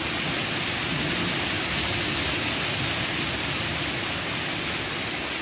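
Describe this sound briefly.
Steady hiss of rain in a thunderstorm.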